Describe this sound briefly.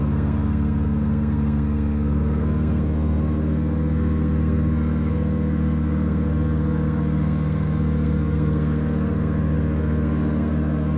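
Hirth F-23 two-stroke flat-twin engine of a Quicksilver MX Sport ultralight running steadily in flight.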